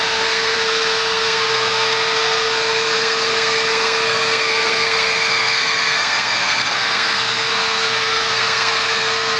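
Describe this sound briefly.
Long-reach drywall sander running steadily with its sanding disc against a drywall ceiling: a constant motor tone over a loud, even rushing noise.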